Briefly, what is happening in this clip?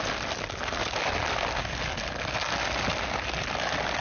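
Plastic instant-noodle packets crinkling as they are opened by hand and the dry noodle blocks pulled out: a continuous rustling dotted with sharp crackles.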